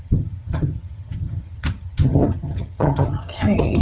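Oracle cards being handled and tapped down on a cloth-covered table: a series of soft, dull thumps, about two a second, growing busier near the end.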